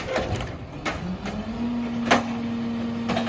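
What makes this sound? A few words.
garbage truck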